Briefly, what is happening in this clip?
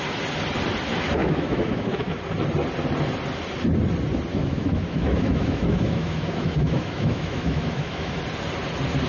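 Heavy thunderstorm rain pouring steadily.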